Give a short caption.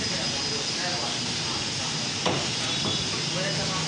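Butcher's cleaver chopping mutton on a wooden stump block.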